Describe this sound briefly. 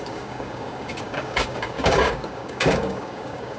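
Handling noise.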